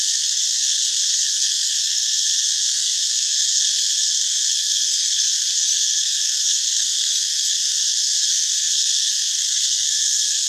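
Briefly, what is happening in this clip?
Steady, high-pitched insect chorus that continues without a break.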